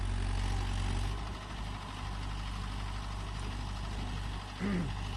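Mahindra Yuvo Tech+ 585 4WD tractor's diesel engine running steadily while pulling a nine-tine cultivator through the soil. The engine note eases slightly about a second in.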